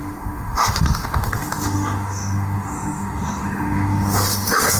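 Two black Labradors play-fighting: low, drawn-out growling, with a short sharp snarl about a second in and a flurry of snarls and yaps near the end.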